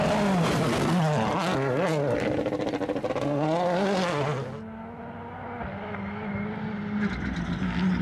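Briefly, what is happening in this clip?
Several rally cars driven hard on gravel stages in turn, a Mitsubishi Lancer Evolution first.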